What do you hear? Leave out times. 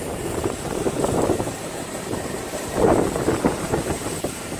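Motorboat under way across choppy, wind-blown water: a steady rush of engine, wind and water. Spray and waves splash against the hull in irregular surges.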